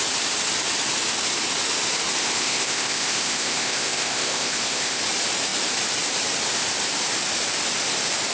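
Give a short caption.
Dzhuryn waterfall: water pouring over a wide rock ledge and rushing through the rapids below, a steady, dense rush.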